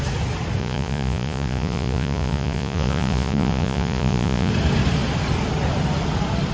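Steady low rumble of city street traffic, with no clear single event.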